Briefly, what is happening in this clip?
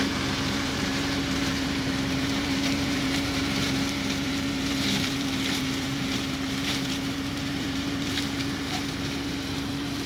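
Yanmar FX215 compact diesel tractor running steadily under load while its PTO-driven flail mulcher chops standing maize stalks, a steady droning whine with scattered crackling as stalks are shredded.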